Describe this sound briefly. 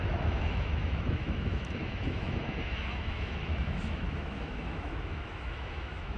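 Private jet's engines passing close by.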